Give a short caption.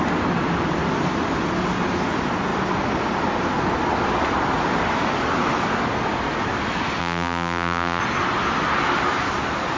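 Steady road traffic noise from cars and vans passing on a wide multi-lane city road: tyre noise with engine hum.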